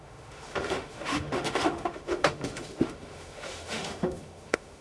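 A string of knocks and rattles as a hinged metal cover by a tray of spare bulbs is handled and swung, ending in one sharp click a little before the end.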